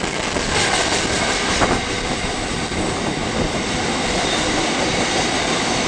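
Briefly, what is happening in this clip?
Container freight wagons rolling past close by: a steady loud rumble of steel wheels on rail.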